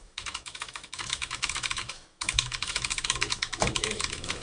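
Rapid typing on a computer keyboard, with a brief pause about two seconds in and a dull knock near the end.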